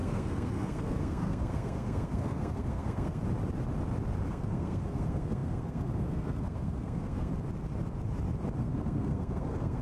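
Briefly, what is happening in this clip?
BMW R1100RS's boxer twin engine running at road speed, with wind and road noise rushing over the microphone.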